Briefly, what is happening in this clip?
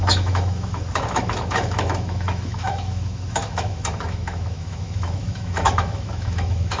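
A steady low hum with scattered short clicks and chirps over it.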